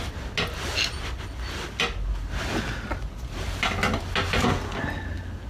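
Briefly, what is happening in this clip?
Irregular light clicks and taps of small metal parts being handled: the contact-breaker points plate seated in a motorcycle engine's alloy timing cover, and its short screws with spring washers picked up to fix it.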